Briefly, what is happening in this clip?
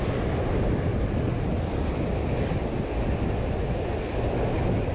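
Ocean surf breaking and washing up the beach, with wind buffeting the microphone: a steady, dense rush.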